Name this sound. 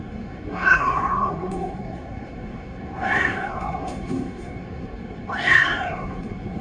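cat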